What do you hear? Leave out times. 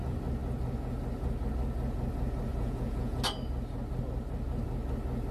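Fishing boat's engine running steadily with an even hum.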